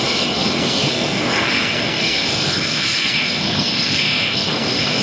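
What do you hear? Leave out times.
Twin-turboprop Beechcraft King Air taxiing close by, both turbine engines running steadily at taxi power: a constant high turbine whine over the propeller noise.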